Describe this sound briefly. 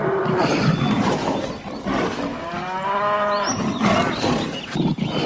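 Bull bellowing in repeated loud, pitched calls while fighting another animal.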